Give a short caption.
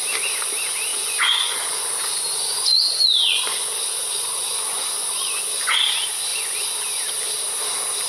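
Philippine trogon (Harpactes ardens) calling.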